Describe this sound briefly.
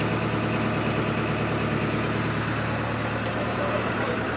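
Boat engine running steadily.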